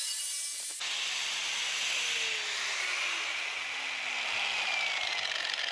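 Angle grinder with a flap disc running against the edges of a particleboard box: a continuous hissing grind. The sound changes abruptly about a second in, then the motor's tone slowly falls in pitch over the next few seconds.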